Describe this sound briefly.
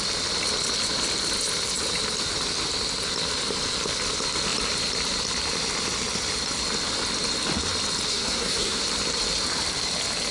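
Steady outdoor ambience: a constant high-pitched hiss with a few sharp clicks.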